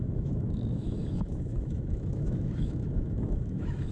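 Steady low rumble of a small fishing boat's outboard motor running, mixed with wind noise.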